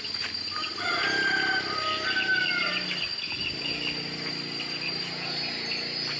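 A rooster crows once, about a second in and for about two seconds, over a steady high-pitched insect drone. A low hum continues underneath after the crow.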